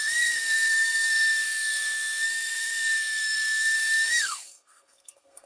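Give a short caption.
Handheld rotary tool running with a steady high whine as its small bit works a chisel blade.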